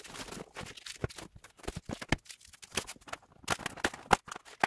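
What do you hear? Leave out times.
A large cardboard box being cut open and unpacked: irregular rustling, scraping and tearing of cardboard and packing, with sharp knocks as a hard plastic gun case is pulled out and set on the table.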